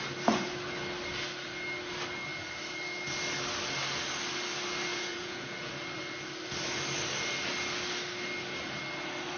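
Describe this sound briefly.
Carpet extraction machine's vacuum motors running with a steady whine as the cleaning wand is drawn across wet carpet, sucking up the water.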